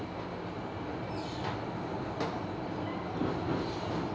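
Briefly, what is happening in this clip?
Interior running noise of a Hong Kong MTR M-Train (Metro-Cammell metro car) in motion.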